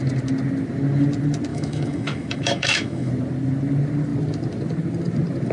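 Paintbrush dabbing and scrubbing on paper, heard as faint scratchy ticks over a low steady hum, with two sharp clicks close together about two and a half seconds in.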